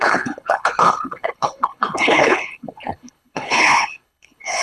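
A man gulping water from a glass, then coughing several times.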